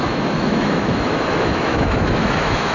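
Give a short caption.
Whitewater rapids rushing and splashing around a kayak, heard close on the camera's microphone with a low rumble.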